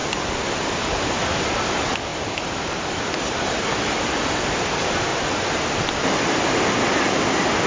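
Steady, even rush of fast-flowing mountain creek water. A short high squeak comes near the end.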